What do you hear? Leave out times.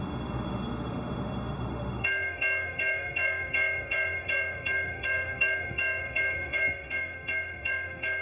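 A distant siren wails over a steady low rumble.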